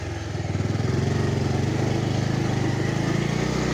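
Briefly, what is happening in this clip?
Motorcycle engine running as the bike is ridden slowly over a muddy dirt track.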